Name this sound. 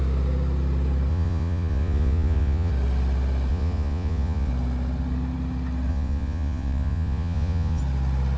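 skidder engine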